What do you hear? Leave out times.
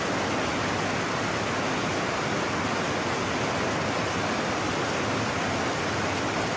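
Heavy storm rain falling steadily on trees and banana plants: a loud, even, unbroken hiss.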